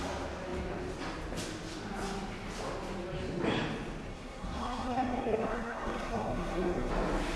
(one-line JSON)
{"title": "train station, Maribor - toilet doors, the gents", "date": "2014-06-20 19:19:00", "description": "public toilet ambience", "latitude": "46.56", "longitude": "15.66", "altitude": "271", "timezone": "Europe/Ljubljana"}